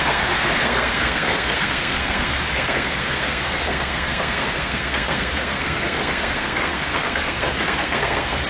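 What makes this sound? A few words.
rain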